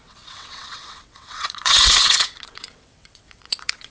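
Close-up handling noise: a loud scrape or rustle lasting about half a second, about two seconds in, followed by a few light clicks near the end.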